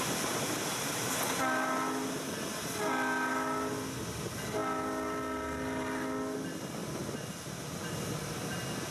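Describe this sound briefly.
South Shore Line electric passenger train's horn sounding three blasts in quick succession, the third the longest.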